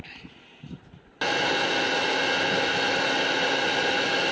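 Bajaj GX1 mixer grinder switching on suddenly about one and a half seconds in and then running steadily at full speed, grinding sun-dried chillies and spices to a powder in its steel jar.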